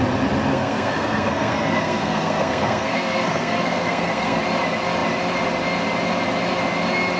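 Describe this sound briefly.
Countertop blender motor running steadily, puréeing chopped leafy greens and liquid into a smooth green juice.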